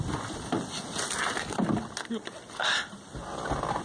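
Handling noise of someone opening a Datsun 720 pickup's door and climbing into the cab: scattered clicks, knocks and rustles, with a short hiss about three seconds in. The engine is not running.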